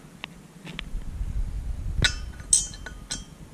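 Light metal clinks and taps as a steel intake valve is handled and its stem slid into the valve guide of an aluminium LS cylinder head. The clicks come irregularly, a few of them ringing briefly.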